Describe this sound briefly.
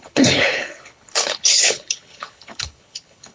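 Boiled crawfish being peeled by hand and eaten: scattered small clicks and crackles of shell breaking.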